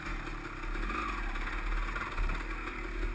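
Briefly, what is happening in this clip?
KTM dirt bike engine running on a trail ride, its revs rising and falling with the throttle, with a few sharp knocks and clatter from the bike over the rough ground.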